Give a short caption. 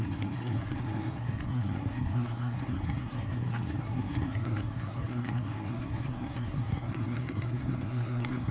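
Udon broth boiling in a stainless steel pan on an electric cooktop: a steady low rumble with small bubbling ticks and a thin steady whine.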